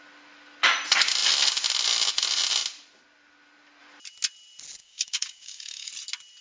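MIG welder laying a plug weld through a drilled hole into sheet-steel floor panel: a loud crackling arc for about two seconds, starting about half a second in. The welder is on a setting its user thinks was too low for this weld. Scattered faint clicks and ticks follow.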